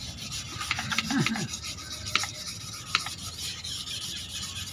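Sandpaper rubbed back and forth by hand on a metal part of an excavator hydraulic boom cylinder, in quick repeated strokes, to smooth a rough spot before the new seals go on. A couple of sharp metallic clicks come about halfway through.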